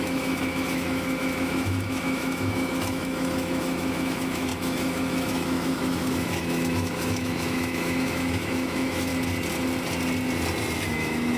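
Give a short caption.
Steiner 430 tractor's engine running steadily at working speed, driving a Ventrac flail mower through tall weeds and brush. The pitch dips slightly a few times.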